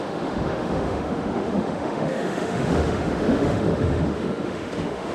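Surf washing and breaking against the rocks of a jetty, with wind buffeting the microphone. A single sharp click near the end.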